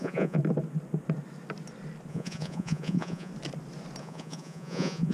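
Irregular scraping and knocking of a tree climber's gloved hands and gear against walnut bark, in short clusters, loudest about half a second in.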